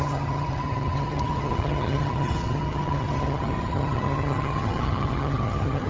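Electric train, a Pesa Dart ED161 multiple unit, approaching in the distance: a steady low rumble with a thin steady whine that rises slightly about four and a half seconds in.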